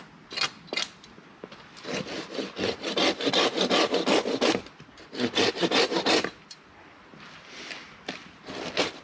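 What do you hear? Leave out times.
Hand saw cutting into a fallen tree trunk. It comes in several runs of quick back-and-forth strokes, with short pauses between them.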